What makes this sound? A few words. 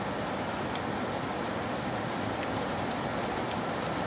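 rain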